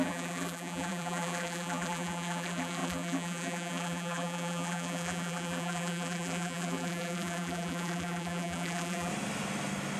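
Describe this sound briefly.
Turbocharged Farmall 400 tractor engine pulling a weight-transfer sled under load, running steadily.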